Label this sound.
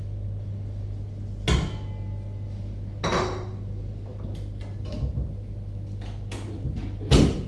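kitchen utensils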